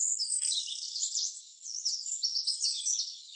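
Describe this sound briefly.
A dense chorus of small birds chirping and trilling, with many overlapping rapid high calls going on without a break.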